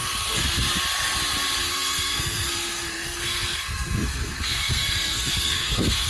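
Small electric motors running with a steady whine over a low, uneven rumble and crackle.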